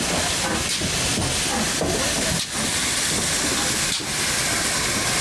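Steady, loud hiss of steam escaping from standing steam tank locomotives.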